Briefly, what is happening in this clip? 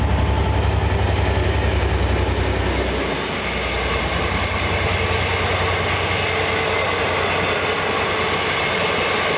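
EMD-engined diesel locomotive hauling passenger carriages.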